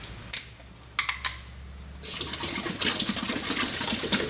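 A few sharp clicks, then white vinegar glugging out of an upended plastic jug into a plastic tub of water, starting about two seconds in.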